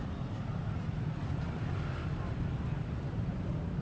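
Steady road traffic noise on a busy city street, a constant low rumble of passing vehicles.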